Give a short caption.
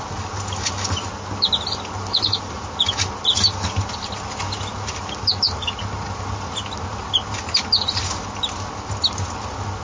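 Two-day-old Bernier's teal (Madagascar teal) ducklings peeping: short high chirps, scattered and now and then in quick runs of several, over a steady low hum.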